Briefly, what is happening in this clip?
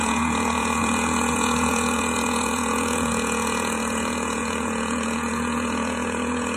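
Backpack mist blower's small two-stroke engine running steadily as it blows granular fertilizer out through its tube, slowly growing fainter as the operator walks away.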